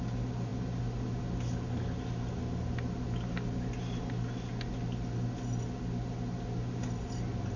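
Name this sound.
room tone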